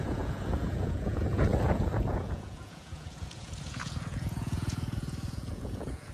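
Wind buffeting the microphone on a moving motor scooter, then the scooter's small engine running with a fast, even beat that fades out about a second before the end.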